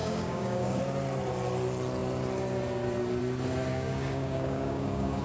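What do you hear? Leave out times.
Small hatchback race car's engine running hard on a dirt oval, its note dipping and rising again as it goes through the turns.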